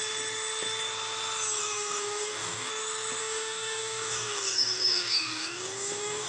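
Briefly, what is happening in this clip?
Dremel rotary tool running at high speed with a steady whine, its pitch sagging briefly each time the bit bites into the wood as it carves. The dips come in quick clusters.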